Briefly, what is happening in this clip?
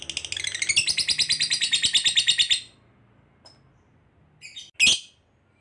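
Masked lovebird calling.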